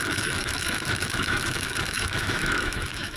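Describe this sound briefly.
Mountain bike ridden fast downhill over a wet, rocky dirt trail: tyres crunching and the bike and camera mount rattling and clicking over the bumps, with a steady rushing noise throughout.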